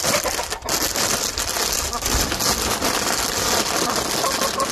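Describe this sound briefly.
Backyard chickens clucking over a scattered rustling.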